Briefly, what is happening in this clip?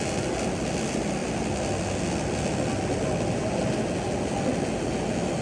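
Electric arc welding.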